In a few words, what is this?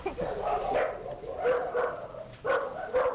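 dog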